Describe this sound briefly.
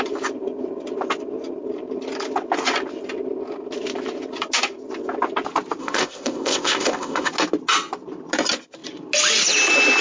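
Workshop handling sounds: repeated knocks and clatter of wooden boards.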